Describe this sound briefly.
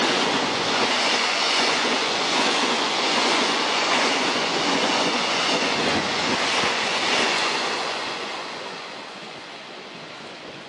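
An EF200 electric locomotive hauls a long freight train past at speed.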